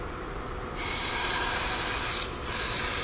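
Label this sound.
frying meat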